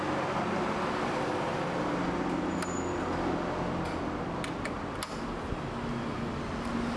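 Steady background rumble and hiss like street traffic, with a few sharp clicks around the middle from metal cable connectors being handled at the amplifier's back panel.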